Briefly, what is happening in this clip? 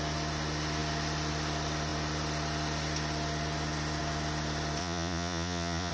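Diesel engine of a 2.2 cubic-metre self-loading concrete mixer running at a steady speed, driving the turning drum as it discharges concrete down its chute. The engine's pitch stays even, with no revving.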